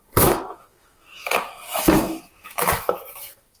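Cardboard box being opened by hand: a sharp knock about a third of a second in, then three shorter, softer cardboard scrapes and taps as the lid and flaps are lifted.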